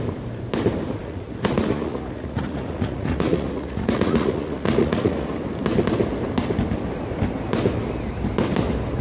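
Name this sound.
fireworks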